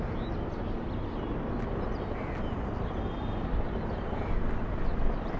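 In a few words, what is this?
helicopter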